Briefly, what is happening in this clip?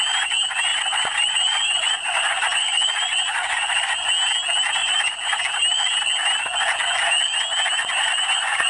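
Dense breeding chorus of wood frogs: many short clucking calls overlapping into one continuous, steady din with no break.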